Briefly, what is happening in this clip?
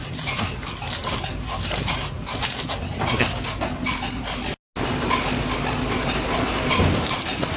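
Sealed plastic pouches of sliced cucumber crinkling and rustling as they are handled, over a faint steady machine hum.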